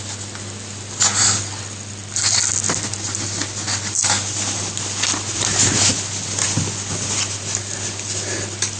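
Soft, irregular rustling and scratching of a towel as a Pomeranian puppy moves and paws about on it, in short bursts, the loudest about halfway through.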